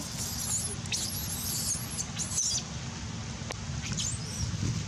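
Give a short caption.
Baby macaques screaming in shrill, high-pitched squeals.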